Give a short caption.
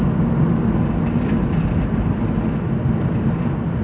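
Steady road and tyre noise heard inside the cabin of a 2014 Toyota Prius V driving at about 20 to 30 mph.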